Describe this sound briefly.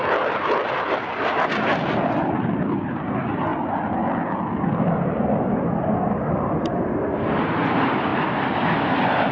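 Military jet engines.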